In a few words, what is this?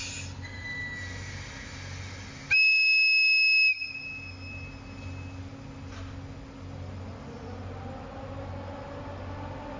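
electric locomotive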